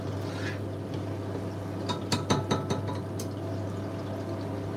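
A metal slotted spoon clinks against the rim of a pot in a quick run of about six strikes about two seconds in, over a steady low hum and the light sizzle of onions frying in oil.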